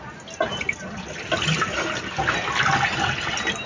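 Cow's milk pouring from a steel pot into a wide kadai, a steady liquid splash that starts about half a second in.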